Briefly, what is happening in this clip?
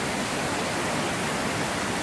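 Water overflowing a dam spillway, a broad sheet pouring down the sloping concrete face into churning white water.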